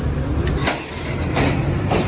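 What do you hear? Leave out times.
Farm tractor's diesel engine running steadily as it tows an empty boat trailer over beach sand.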